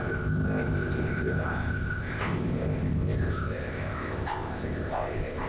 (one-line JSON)
{"title": "wolfova ulica, ljubljana - sushibar, late lunch", "date": "2014-01-10 15:47:00", "latitude": "46.05", "longitude": "14.51", "altitude": "295", "timezone": "Europe/Ljubljana"}